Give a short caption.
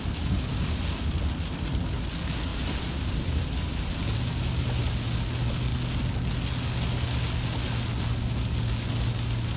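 Heavy rain beating on a vehicle's windshield and roof, heard from inside the cab over engine and road noise.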